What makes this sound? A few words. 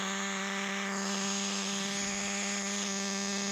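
nitro RC engine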